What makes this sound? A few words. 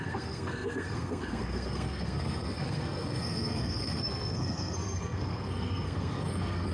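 commuter train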